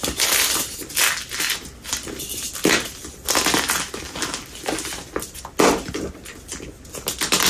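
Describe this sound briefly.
Blocks of dyed gym chalk being crushed: crunchy, flaky crumbling with sharp cracks now and then as pieces break.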